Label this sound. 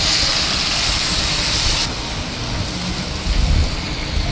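frying food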